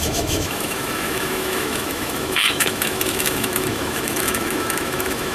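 Toothbrush scrubbing a brake caliper: faint, quick scratchy brushing strokes on metal, with one short sharper click or scrape about two and a half seconds in.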